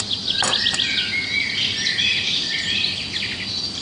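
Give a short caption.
Birds chirping and calling over a steady high-pitched buzz.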